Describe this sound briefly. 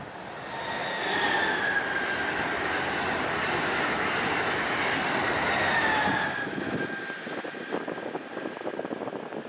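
Amtrak Acela Express high-speed electric trainset passing close by: a loud rush of wheels and air with a high whine that falls slightly in pitch.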